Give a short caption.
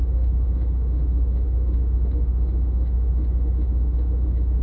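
Tractor-trailer's diesel engine running with a steady low drone, heard from inside the cab.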